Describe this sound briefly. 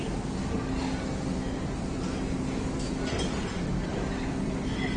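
Busy buffet restaurant background: a steady low rumble and hum, with distant voices and a few light clicks of utensils.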